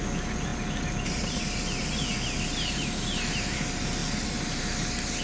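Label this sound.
spray paint can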